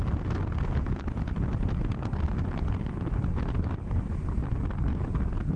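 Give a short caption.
Wind buffeting the microphone, with a low rumble, while riding an e-bike.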